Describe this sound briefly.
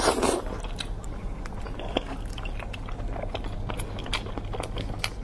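Close-miked wet chewing and smacking of sticky, gelatinous braised meat, full of small mouth clicks.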